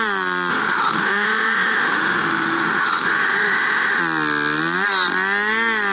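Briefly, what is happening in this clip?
Stihl two-stroke chainsaw ripping lengthwise through a log, freehand milling a board. It runs loud and under load.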